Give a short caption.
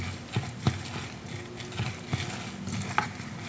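Metal spoon stirring thick macaroni and cheese in a large stainless steel pot, giving light, irregular clinks and scrapes against the pot. A faint steady hum runs underneath.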